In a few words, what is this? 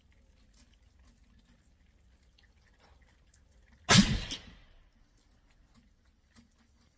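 rifle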